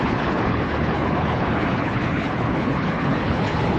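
Street traffic noise: a steady wash of passing cars.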